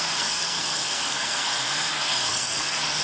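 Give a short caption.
High-power CNC plasma torch cutting 25 mm carbon steel: a loud, steady hiss of the plasma arc and gas jet.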